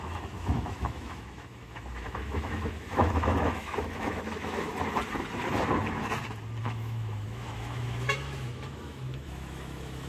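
Compact SUV's engine pulling hard up a steep loose gravel slope, its tyres scrabbling on stones with uneven surges. Later it settles into a steadier, slightly rising engine note.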